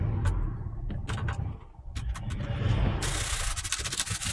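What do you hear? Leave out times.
Toothbrush bristles scrubbing the plate of a mechanical keyboard between its Cherry MX Brown switches: runs of rapid rubbing strokes broken by short pauses.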